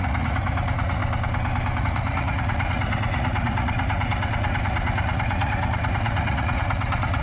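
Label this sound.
power tiller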